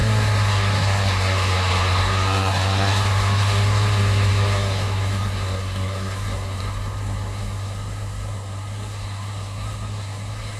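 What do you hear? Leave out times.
Dacia Duster SUV driving slowly on a rough grassy dirt track.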